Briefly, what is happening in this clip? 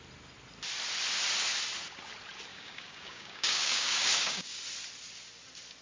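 Water pouring into an aluminium basin, followed later by two more bursts of rushing noise.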